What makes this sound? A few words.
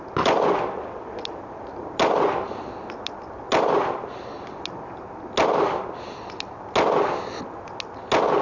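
pistol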